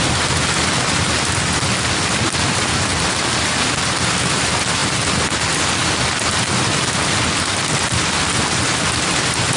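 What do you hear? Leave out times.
Steady rain hiss mixed with a crackling log fire, the fire giving scattered, irregular sharp crackles and pops over the even sound of rain.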